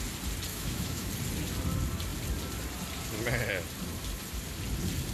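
Heavy rain pouring down in a thunderstorm, with a steady low rumble of thunder underneath.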